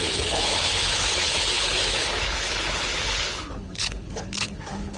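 Spiced masala sizzling in a pot over a wood fire, a steady high hiss. It cuts off a little before the end, and a knife then chops fresh coriander in several quick, crisp strokes.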